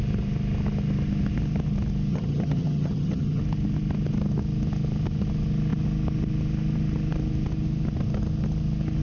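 Victory Octane motorcycle's V-twin engine running steadily at cruising speed, heard from the rider's seat, with no revving or gear changes.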